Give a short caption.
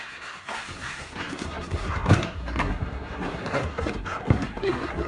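A dog scrambling and running about a room, its paws thudding and scuffing on the floor in an irregular patter, with a few louder thumps.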